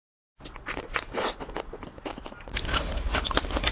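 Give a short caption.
Close-miked eating sounds of biting and crunching into ice cream bars.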